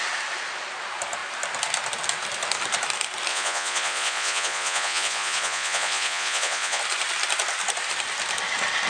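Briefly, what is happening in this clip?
HO-scale model train running along the layout's track, its wheels clicking over the rail joints.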